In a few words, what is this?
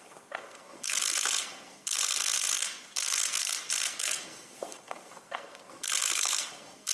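camera shutter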